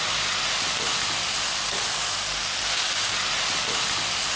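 A stir-fry of chicken, shredded vegetables and noodles sizzling steadily in a wok while it is stirred with a wooden spatula.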